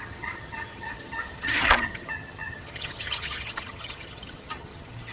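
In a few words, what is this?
poultry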